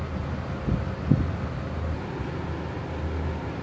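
A steady low background hum, with two faint brief knocks about a second in.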